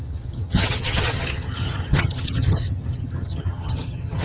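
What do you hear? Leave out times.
Corgi chewing and tearing at a plush pumpkin toy: irregular bursts of fabric ripping and rustling, on and off.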